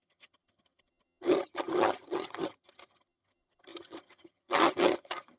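Dry concrete mix of cement, sand and gravel aggregate scraping and crunching under a hand pressing and levelling it in a plastic bucket. It comes in a few gritty bursts with short pauses, the longest about one and a half seconds in.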